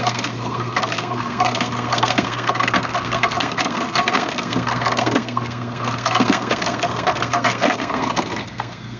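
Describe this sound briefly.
Hotel ice dispenser running, with ice cubes clattering continuously into an ice bucket.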